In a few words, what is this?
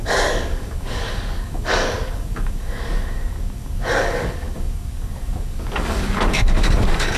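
breathing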